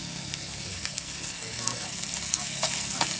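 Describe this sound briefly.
Vegetables sizzling in a frying pan on a portable gas camping stove while being stirred with chopsticks.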